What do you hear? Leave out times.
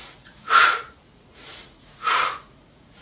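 A woman's forceful kriya breathing.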